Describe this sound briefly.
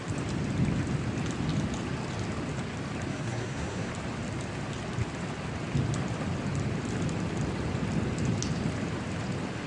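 Steady rain falling through a thunderstorm.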